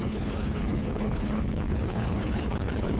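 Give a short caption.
Loud motor and propeller noise of an FPV model aircraft in flight, heard through its onboard camera's microphone with heavy wind rush.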